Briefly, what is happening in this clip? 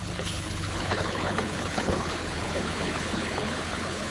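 Small crawler bulldozer's diesel engine running steadily under load, with a dense crackle and rattle of stone and gravel being pushed and tumbling.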